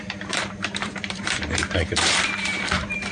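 Plastic frozen-fruit packaging being handled: crinkling with a run of small sharp clicks, a louder click at the very start, and a short rustle a little past halfway. A steady low hum runs underneath.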